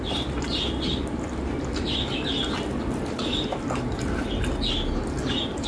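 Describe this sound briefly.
Close-miked eating sounds of a person chewing a mouthful of rice and dal.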